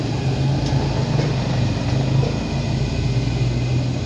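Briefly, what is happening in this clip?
Stick (arc) welding on a small steel piece clamped in a vise: a steady crackling hiss from the arc over a constant low hum.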